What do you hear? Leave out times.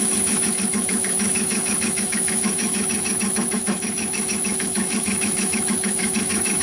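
Myford lathe running at about 390 rpm with an end mill in the chuck, milling a workpiece on the carriage: a steady machine hum with a fast, even pulsing from the cut and a constant high whine.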